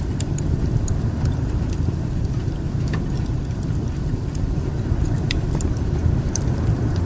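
Wood fire burning on a fireplace grate: a steady low rumble of flame with sparse sharp crackles and pops, the two loudest pops about five and a half and six and a half seconds in.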